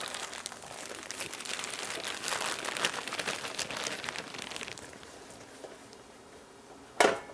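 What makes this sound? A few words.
plastic bag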